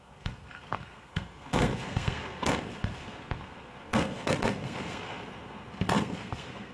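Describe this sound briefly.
Aerial fireworks shells bursting overhead: a series of sharp bangs, some coming in quick runs of smaller pops.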